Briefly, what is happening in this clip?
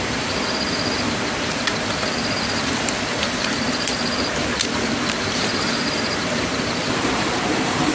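Dry sticks knocking and cracking as they are handled and laid on rock: a few sharp single clicks.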